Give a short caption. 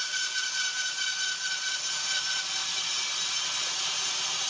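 Band sawmill cutting lengthwise through a log, the blade and the mill's motor running steadily under load.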